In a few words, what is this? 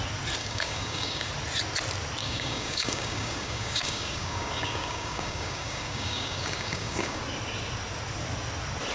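knife whittling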